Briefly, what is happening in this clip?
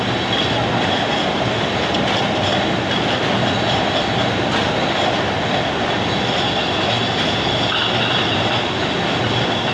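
Tin can canning line running: a steady mechanical clatter of conveyors carrying empty tin cans, with a faint high whine and a few sharp metal clinks.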